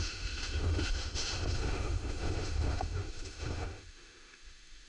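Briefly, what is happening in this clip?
Skis sliding and scraping over snow, with wind buffeting the camera microphone in a steady low rumble.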